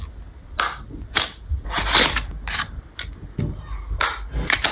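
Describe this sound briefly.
Close-miked ASMR unboxing handling sounds: long acrylic nails tapping and clicking on cardboard makeup boxes and compacts, with paper rubbing as boxes are opened.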